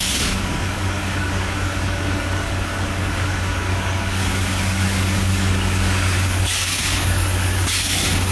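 EPE foam sheet feeding and cutting machine running with a steady motor hum, and from about seven seconds in, four or five short hisses of air about a second apart, like pneumatic valves venting.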